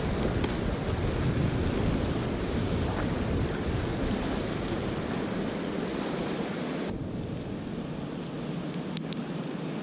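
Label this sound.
river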